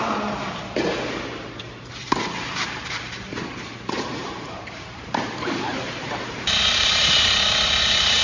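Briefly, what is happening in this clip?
Tennis balls struck by rackets and bouncing on an indoor court, a series of sharp hits ringing in the hall.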